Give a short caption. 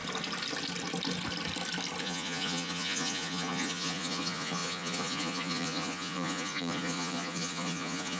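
Low-level Armitage Shanks toilet cistern refilling after a flush: a steady hiss of water running in through the float-operated fill valve.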